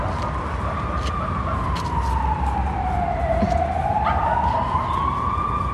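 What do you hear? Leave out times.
Emergency-vehicle siren wailing.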